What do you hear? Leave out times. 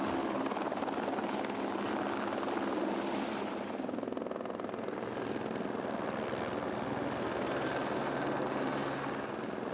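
Light turbine helicopters of the Écureuil/Fennec family running close, a steady rotor thrum with a high, thin turbine whine.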